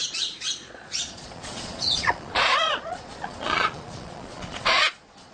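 Young macaws squawking: a string of short, harsh calls, some bending in pitch, the loudest about four and a half seconds in.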